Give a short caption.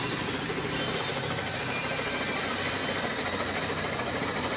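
Toy steam-style locomotive running through shallow water: a steady hiss of moving water and a low motor hum.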